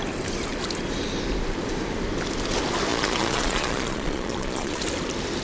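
Steady outdoor rush of river water below a lock and dam, with a low wind rumble on the microphone.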